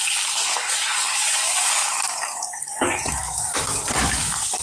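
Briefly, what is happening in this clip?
Golgappa puris deep-frying in hot ghee, a steady sizzle.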